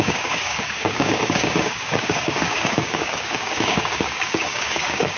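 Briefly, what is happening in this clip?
Steady rain falling on dense tropical foliage and wet ground, with scattered sharper ticks from single drops.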